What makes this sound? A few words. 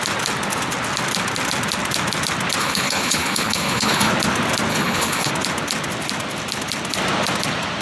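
typewriter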